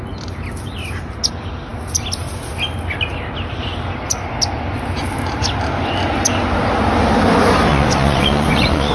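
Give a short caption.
Small birds chirping, with many short, scattered high calls over a steady low rumble.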